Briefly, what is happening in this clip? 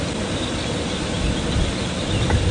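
Water lapping and trickling against a kayak's hull as it glides over calm water, with a faint low rumble underneath.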